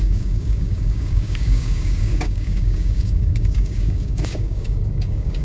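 A car driving along a paved road, heard from inside the cabin as a steady low rumble of engine and tyres.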